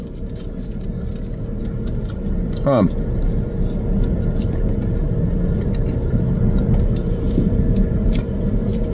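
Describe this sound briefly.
A car's air conditioning blowing steadily inside the cabin, with a faint steady hum under the rush of air. Faint small clicks and mouth sounds from eating sit above it.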